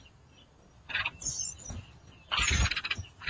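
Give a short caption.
Nestling songbirds begging in the nest.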